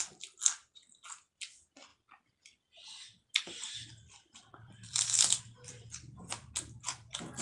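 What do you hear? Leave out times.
A person chewing and crunching crisp food in their mouth.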